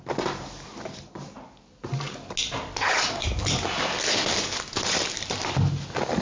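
Foil trading-card packs and their cardboard box rustling and crinkling as the packs are handled and pulled out. The rustling starts about two seconds in, after a faint tap, and comes in uneven bursts.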